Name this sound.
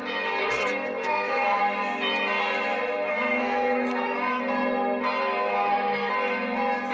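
church bell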